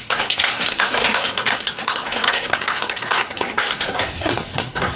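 A small audience applauding, the separate hand claps dense at first and thinning out near the end.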